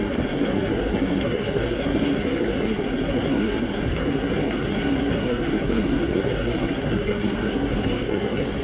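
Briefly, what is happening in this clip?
Massey Ferguson 202 Workbull backhoe tractor's engine running steadily at idle.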